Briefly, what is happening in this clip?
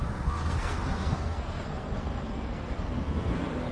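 Steady wind rumble on the microphone while riding a bike through city streets, with traffic noise behind it.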